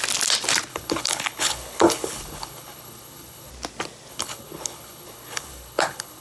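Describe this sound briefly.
Homemade glue-and-liquid-starch slime being kneaded and stretched by hand, giving scattered sticky pops and clicks.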